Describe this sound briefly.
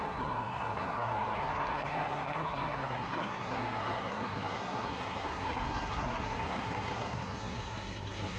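A car driving up, a steady rush of engine and tyre noise that fades as it comes to a stop.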